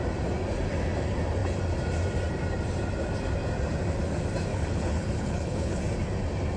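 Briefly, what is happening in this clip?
CSX freight train's gondolas and boxcars rolling steadily past over a grade crossing: a continuous rumble of steel wheels on the rails.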